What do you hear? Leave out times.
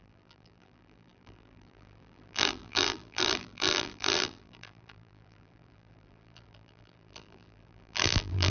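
Ratchet wrench turning the threaded rods of two coil-spring compressors on a Jeep Cherokee's front coil spring, compressing the spring further for removal.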